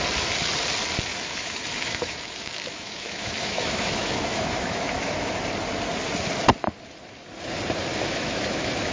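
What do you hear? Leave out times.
Waterfall spilling onto a hiking trail: a steady rush of falling water and splashing spray.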